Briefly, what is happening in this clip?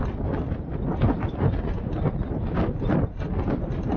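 Open military-style Jeep driving along a gravel track: the engine running steadily under a dense clatter of small knocks and rattles from the body and the tyres on gravel.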